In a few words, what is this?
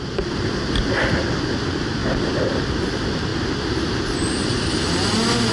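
tricopter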